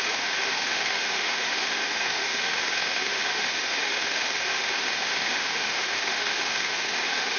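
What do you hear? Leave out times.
Bell & Howell Filmo Picture Master 8mm film projector running steadily, its motor and film-transport mechanism making an even mechanical hum and whir as the film plays.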